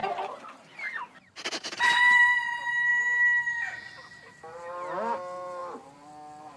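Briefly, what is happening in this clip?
Many hens clucking together in short, choppy calls.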